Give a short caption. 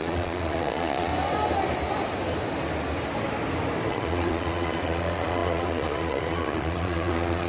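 Spinning amusement park ride running in a large indoor hall.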